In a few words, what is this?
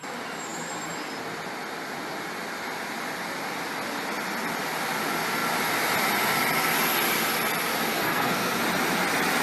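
train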